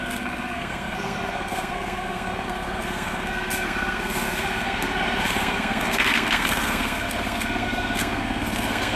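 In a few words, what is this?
engine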